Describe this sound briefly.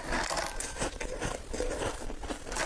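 A person biting and chewing frozen ice coated in powder: a steady run of sharp crunches and crackles as the ice cracks between the teeth.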